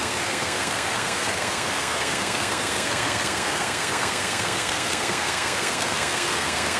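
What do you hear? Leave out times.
Heavy rain falling steadily: an even, unbroken hiss with no thunder.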